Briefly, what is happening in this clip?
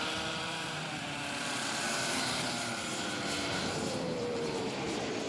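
Go-kart engine running hard as the kart laps the track.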